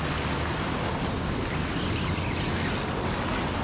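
Fast, churning river water rushing past the shore, with wind rumbling on the microphone, a steady noise throughout.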